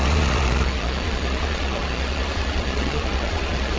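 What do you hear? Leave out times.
An engine running steadily, a low hum with a fine even pulse.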